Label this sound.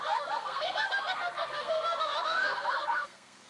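laughter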